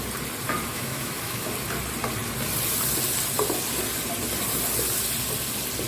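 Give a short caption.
Potato wedges, onion and ginger-garlic paste sizzling steadily in hot oil in a pot while a spatula stirs and scrapes them, with a few light clicks of the spatula against the pot.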